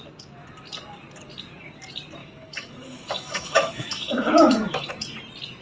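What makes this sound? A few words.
parrot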